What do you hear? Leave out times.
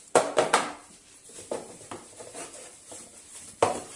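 Plastic food tubs handled on a granite countertop: irregular knocks as they are set down and shifted, with rubbing and rustling as their insides are wiped with olive oil on a cloth.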